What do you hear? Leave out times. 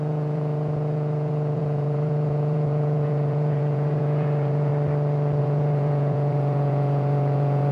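Nissan R34 GT-R's built RB32/26 straight-six, heard inside the cabin, droning at steady cruising revs.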